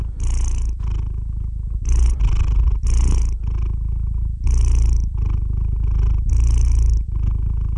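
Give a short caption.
Domestic cat purring, a continuous low rumble that swells and eases in a regular rhythm with its breathing.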